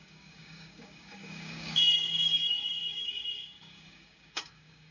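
A loud, steady, high-pitched whistling tone lasting about a second and a half, rising out of a building hiss about two seconds in, followed by a single sharp click.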